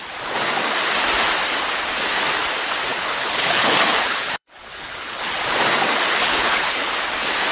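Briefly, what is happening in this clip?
Sea surf washing on a beach.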